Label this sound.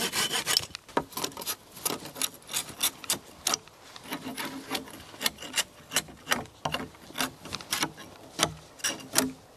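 sawing wood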